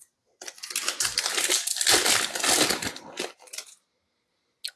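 A Panini Prizm basketball card pack's plastic wrapper crinkling as it is torn open, for about three seconds, followed by a single short click near the end.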